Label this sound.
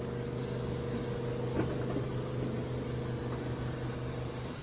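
subway car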